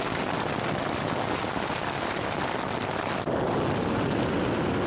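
Hail and heavy rain pelting a tent's fabric, a dense, steady pattering of countless small impacts that changes and grows a little louder about three and a half seconds in.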